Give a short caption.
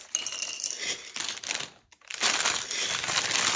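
Small plastic LEGO pieces clinking and rattling as a parts bag is opened and handled.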